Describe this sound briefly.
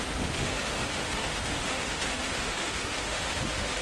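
Antique belt-driven threshing machine running at work while being fed bundles of wheat: a loud, steady mechanical clatter and rush from the threshing cylinder and straw blower, over the hum of the tractor engine driving the belt.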